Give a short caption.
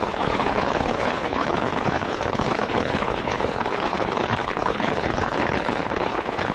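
Heavy, steady rain.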